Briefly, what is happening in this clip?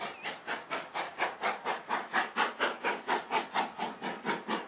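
GWR Manor class 4-6-0 steam locomotive No. 7827 'Lydham Manor' working a seven-coach train.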